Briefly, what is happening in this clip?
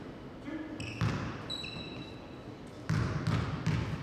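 Basketball game play: a basketball bouncing at irregular intervals, with short high squeaks and players' voices.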